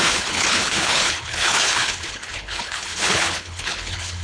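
Rustling from clothes being handled, in several short bursts, with a faint steady low hum beneath.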